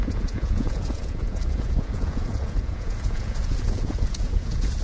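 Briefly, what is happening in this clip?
Steady wind buffeting the microphone of a camera on a fast-moving e-mountain bike, over the rumble of its tyres rolling on a dirt and gravel trail.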